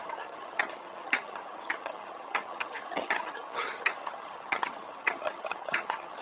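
Table tennis ball clicking sharply off the table and paddles in a rally, about two hits a second.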